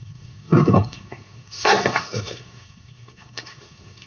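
A plastic paint bottle set down on a wooden table with a sharp knock a little under a second in, followed about a second later by a softer clatter as a paintbrush is picked up and dabbed into paint on a plastic lid.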